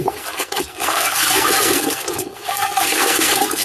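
A hand swishing a cloth around in a plastic bucket of water: a steady sloshing and splashing that builds over the first second, with a few light clicks.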